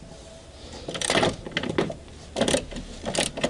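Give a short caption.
Ratcheting torque wrench tightening the stainless nylock nuts on outboard mounting bolts to 35 foot-pounds: short spells of ratchet clicking with pauses between strokes.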